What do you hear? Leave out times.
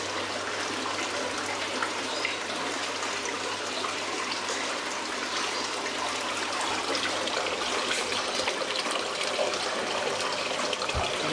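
Water running steadily into an aquarium from a hose at the surface, over a low steady pump hum.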